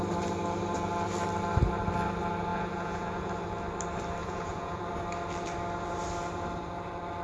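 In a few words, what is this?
mechanical hum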